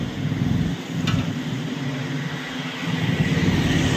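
A vehicle engine running steadily as a low rumble, with one sharp click about a second in.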